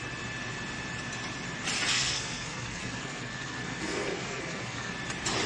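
A 3-in-1 H-beam assembly, welding and straightening machine running with a steady mechanical hum and a faint whine. A short hissing burst comes about one and a half seconds in, and shorter ones near the end.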